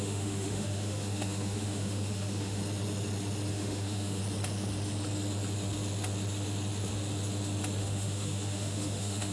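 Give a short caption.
Electric welding arc running continuously during a repair weld over a root concavity (suck-back) defect, a loud steady hum with a faint hiss.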